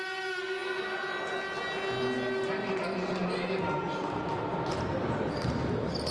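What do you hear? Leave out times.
Basketball game in a large reverberant sports hall: ball bounces and high sneaker squeaks on the hardwood court over crowd noise.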